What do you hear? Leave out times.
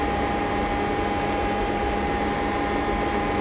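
Steady mechanical hum and hiss with a constant mid-pitched tone, unchanging throughout.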